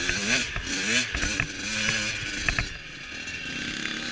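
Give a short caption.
Off-road dirt bike engine revving up and down as the rider works the throttle along the trail, with rattle and wind noise on the handlebar camera.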